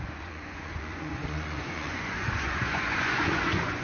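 Road traffic noise: a steady low engine hum, with a car passing about three seconds in.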